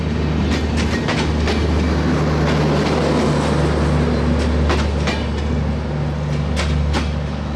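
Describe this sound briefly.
Passenger coaches of the Sundarban Express intercity train rolling past close by at speed: a rapid, irregular clatter of wheels over rail joints over a continuous loud rumble.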